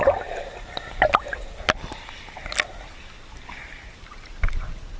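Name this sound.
pool water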